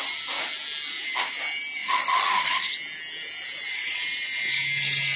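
Handheld battery milk frother whirring, its wire whisk spinning in frothy coffee in a steel bowl: a steady thin high motor whine, with a deeper steady hum joining near the end.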